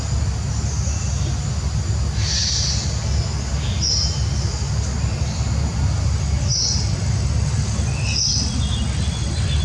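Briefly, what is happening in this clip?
Short, high-pitched animal chirps, a dozen or so scattered irregularly, over a steady low rumble.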